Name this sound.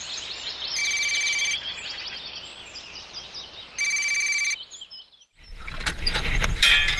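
birds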